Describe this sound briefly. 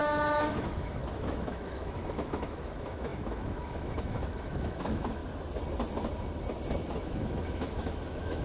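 Kalka–Shimla narrow-gauge passenger train running, heard from a coach window: wheels rumbling and clattering steadily over the track.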